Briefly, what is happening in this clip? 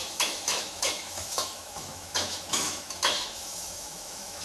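Metal wok ladle and spatula clanking and scraping against a wok as noodles are stir-fried, about a dozen irregular clanks over the hiss of frying.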